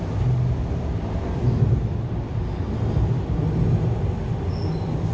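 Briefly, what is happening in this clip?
Bombardier T1 subway train running at speed between stations, heard from inside the car: a steady, loud rumble of wheels on rails with a faint whine above it.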